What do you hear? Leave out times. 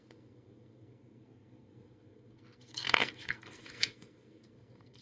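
Paper pages of a picture book being turned and handled: several brief rustles and flicks in four separate groups.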